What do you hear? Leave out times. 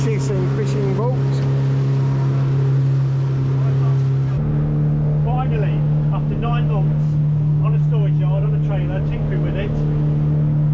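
Motorboat engine running at high revs with the boat under way at speed: a steady drone.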